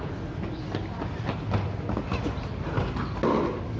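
A few irregular sharp knocks and taps on a hard tiled courtyard, like footsteps and a cricket ball or bat striking the tiles. The loudest knock comes a little before the end.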